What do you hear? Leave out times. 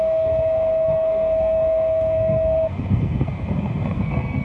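Freight train's diesel locomotive rumbling as it approaches.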